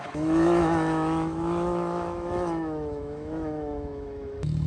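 Vehicle engine held at high, steady revs, its pitch sagging a little, then an abrupt change about four and a half seconds in to a lower rumble with a repeating rising-and-falling warble.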